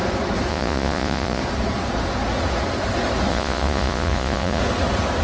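Steady low rumble of the passenger ship M/S Koli III's engines as it moves close past the pier, with a wash of water noise over it.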